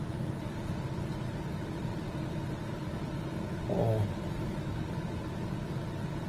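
Steady low rumbling hum, like a running appliance, with a brief short vocal sound about four seconds in.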